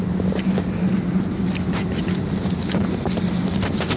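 Light, irregular clicks and taps from someone walking and handling a phone, over a steady low hum.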